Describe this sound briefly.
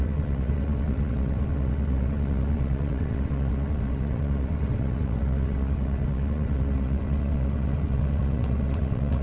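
A ferry's diesel engines running steadily at the quay before departure, a deep even hum.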